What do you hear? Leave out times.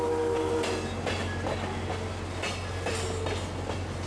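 Passenger cars rolling past, with wheels clicking over rail joints and rattling.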